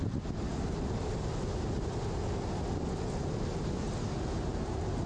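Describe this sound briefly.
Steady road noise of a car driving: a continuous low rumble of tyres and engine, with wind buffeting the microphone.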